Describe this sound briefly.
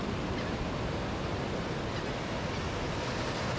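Steady wash of surf breaking along a sandy beach, mixed with the rumble of wind on the microphone.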